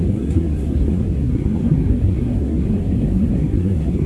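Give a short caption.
Steady low rumble of an airliner cabin while climbing out after takeoff: jet engine noise and airflow over the fuselage, even throughout.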